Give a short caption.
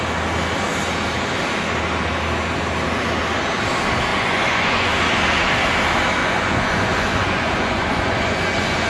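Jet engines of a Boeing 767-300 freighter on its landing rollout.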